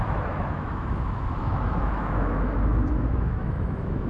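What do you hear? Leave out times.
Wind noise on the microphone of a bicycle-ridden camera, over road traffic.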